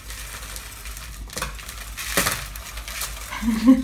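A sticky mass of Rice Krispies and marshmallow rustling and crackling as it is tipped and shaken out of a glass container, with a few soft knocks.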